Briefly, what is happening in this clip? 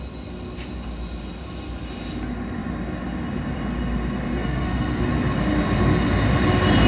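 NR class diesel-electric locomotive NR42 leading a triple-headed freight train toward and past the platform. Its diesel engine drones, growing steadily louder as it draws near.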